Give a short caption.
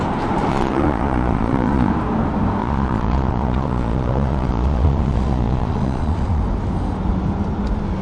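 Steady wind and road noise from riding an e-bike: air rushing over the microphone and tyres rolling on pavement, with the hum of road traffic mixed in.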